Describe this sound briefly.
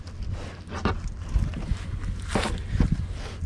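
Fillet knife slicing a redfish fillet off its skin on a plastic table: irregular scraping, rubbing and knocks.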